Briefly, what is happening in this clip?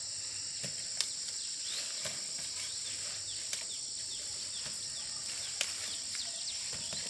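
Steady high-pitched insect chorus.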